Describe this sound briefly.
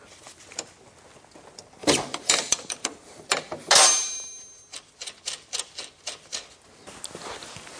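Metal tools and parts clicking and clanking while working on a snowmobile's rear suspension: scattered sharp clicks.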